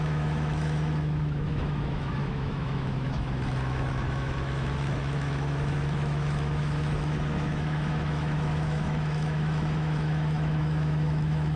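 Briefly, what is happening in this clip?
Tractor engine running at a steady speed while travelling on the road: a constant drone that holds one pitch throughout.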